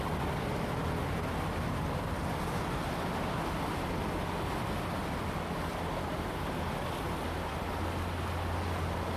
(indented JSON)
{
  "title": "落日亭, Hsiao Liouciou Island - On the coast",
  "date": "2014-11-01 13:39:00",
  "description": "On the coast, Wave and tidal\nZoom H2n MS+XY",
  "latitude": "22.32",
  "longitude": "120.35",
  "altitude": "11",
  "timezone": "Asia/Taipei"
}